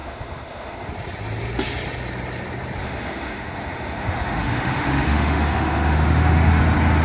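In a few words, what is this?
semi truck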